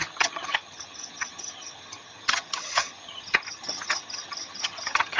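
Typing on a computer keyboard: scattered key clicks at an uneven pace, over a faint, rhythmic high-pitched chirping in the background.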